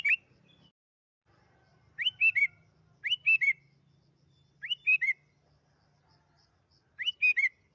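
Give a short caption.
Sooty-headed bulbul (kutilang) singing.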